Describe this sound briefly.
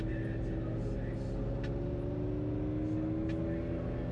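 Can-Am Maverick X3's turbocharged three-cylinder engine running at a steady, moderate speed, heard from inside the open cab as it drives along a dirt trail. Its pitch dips briefly a few times as the throttle eases, with scattered light rattles and clicks from the chassis.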